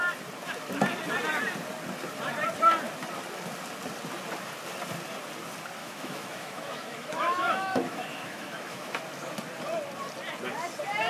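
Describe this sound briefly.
Distant shouts and calls from canoe polo players and spectators come and go over a steady background hiss.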